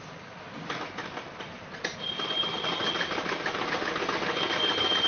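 Sewing machine stitching through a layer of cotton fabric. It starts about a second in and gets louder as it picks up speed, a rapid run of needle-and-mechanism ticks with a high squeak coming and going twice.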